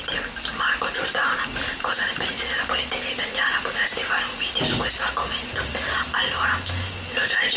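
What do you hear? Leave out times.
A woman whispering close to the microphone.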